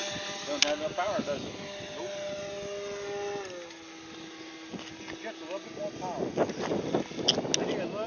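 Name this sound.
model airplane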